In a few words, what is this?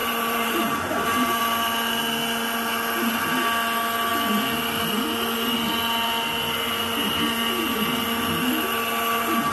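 CNC router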